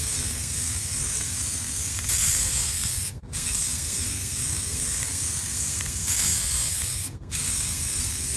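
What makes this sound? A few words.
spray paint can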